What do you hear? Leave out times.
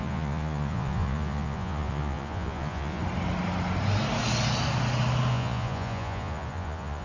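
Heavy highway traffic: a steady mix of car and truck engines and tyre noise as vehicles stream past.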